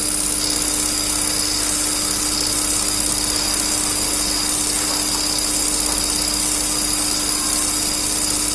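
Steady electrical hum with hiss: a constant low tone and a faint high whine that never change.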